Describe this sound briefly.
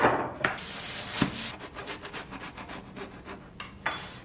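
Knife sawing through a crusty bread loaf on a wooden cutting board: the crust crackling and scraping, with a run of sharp knocks of knife and loaf against the board.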